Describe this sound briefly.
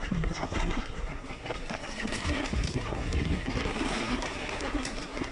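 Mountain bike rolling fast down a loose, rocky dirt trail: tyres crunching over gravel, the frame and parts rattling, and wind buffeting the handlebar camera's microphone.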